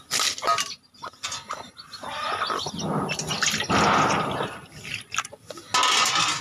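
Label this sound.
pouring water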